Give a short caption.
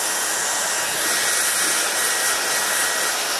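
Hand-held hair dryer running steadily, a rushing airflow with a thin, steady whine.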